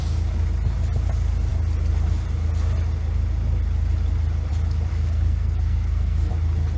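Motorboat engine running steadily under way, a low even drone.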